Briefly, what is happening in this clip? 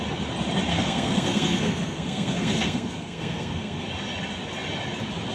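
Express passenger train with LHB coaches approaching and running through a station at speed. A rising rumble and a long horn tone come as it nears.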